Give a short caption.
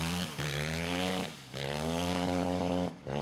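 Motocross bike accelerating hard, its engine rising in pitch through three quick upshifts.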